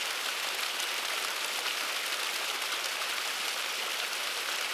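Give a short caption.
Small waterfall, a thin stream of water spilling down a mossy bank and splashing steadily in an even hiss.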